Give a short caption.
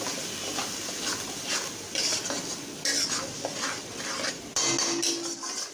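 Onion, ginger and garlic paste sizzling in hot oil in a metal kadai while a metal spatula stirs and scrapes through it.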